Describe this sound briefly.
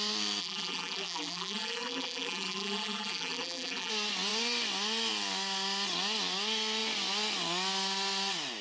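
Two-stroke chainsaw at full throttle, cutting through a large tree trunk.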